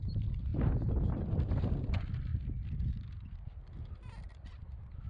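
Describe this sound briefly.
Loose gravel crunching and clattering under feet and hands in many short irregular bursts, over a heavy low rumble of wind on the microphone.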